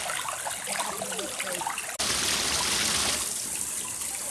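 Water rushing and splashing, a loud, steady noisy spray that changes abruptly about two seconds in.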